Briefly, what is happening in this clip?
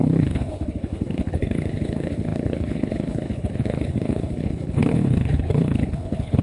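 Dirt bike engine running under changing throttle as the bike is ridden along a muddy trail, its note rising and falling.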